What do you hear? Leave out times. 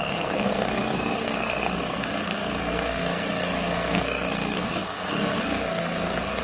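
Electric fillet knife running steadily as it cuts a fillet off a bowfin, a motor whine with a slight waver in pitch.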